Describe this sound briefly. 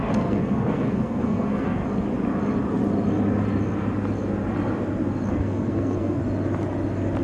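A steady low engine drone.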